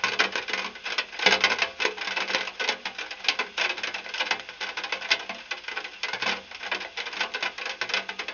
Siaudiniai, Lithuania, raining on mound sign
contact microphone on a mound-sign
5 May 2012